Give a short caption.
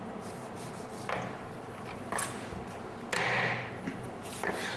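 A knife cutting food on a cutting board: about eight separate, irregularly spaced strokes.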